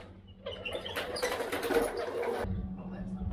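Rapid metallic rattling and clatter of a heavy steel bucket riding on a wheeled dolly as it is rolled over concrete, in two stretches. About two seconds in it gives way to the steady low hum of a pickup truck's engine idling.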